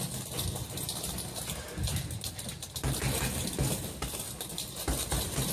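Boxing gloves striking hanging heavy bags in quick, irregular combinations: a run of sharp hits, several a second.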